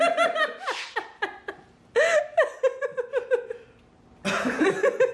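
A woman laughing hard in three high-pitched bouts of quick "ha-ha" bursts. One bout runs through the first second, the next starts about two seconds in, and a shorter one comes near the end.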